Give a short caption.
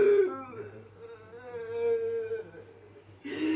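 A man wailing and moaning in distress: several long, drawn-out cries that waver in pitch.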